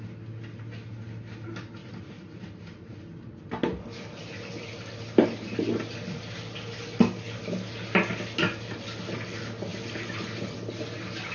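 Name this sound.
water tap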